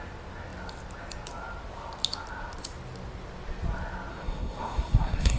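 Hands working orchid stems fixed with bent wire and tape: scattered small sharp clicks, then louder clicks and low bumps near the end.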